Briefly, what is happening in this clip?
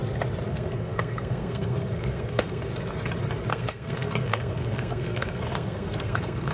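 Pieces of egg-and-potato-starch-coated chicken thigh deep-frying in hot oil: a steady, busy sizzle and bubbling with many small crackles and pops.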